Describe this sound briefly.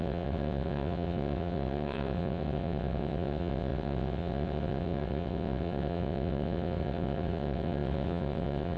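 Diesel engine of a GMCU-15 diesel-electric locomotive running steadily, heard from the locomotive's own front platform while it moves slowly along yard tracks.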